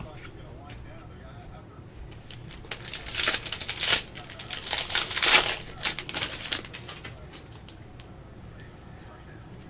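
Foil wrapper of a Panini Prizm football card pack being torn open by hand, crinkling and tearing for a few seconds in the middle, loudest in two bursts.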